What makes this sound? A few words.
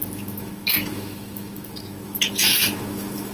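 computer mouse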